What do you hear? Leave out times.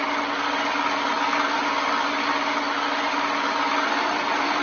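GT Power engine sound box in an electric RC Corsair model, playing a simulated aircraft piston engine at a steady idle through its small speaker.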